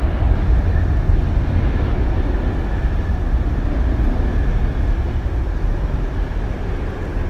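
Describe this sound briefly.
Airbus A350 airliner's Rolls-Royce Trent XWB jet engines during landing and rollout.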